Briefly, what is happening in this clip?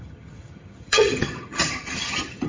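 Broth in a glass jar with leftover lard: liquid sloshing and glass clinking.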